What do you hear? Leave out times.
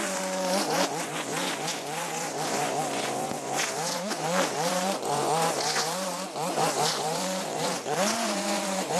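Husqvarna 542RBS backpack brush cutter's 42 cc two-stroke engine running, its pitch rising and falling as the throttle works while the 2.4 mm square nylon line cuts tall grass.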